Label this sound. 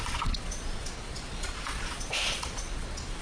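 mouse and keyboard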